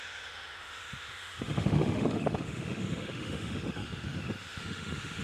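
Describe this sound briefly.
Massey Ferguson 385 diesel tractor running steadily under load as it pulls a cultivator through the field.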